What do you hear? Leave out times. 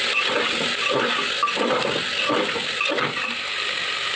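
Cut vegetables sizzling as they fry in an aluminium pressure cooker, stirred with a metal ladle that scrapes and knocks against the pot in quick, irregular strokes.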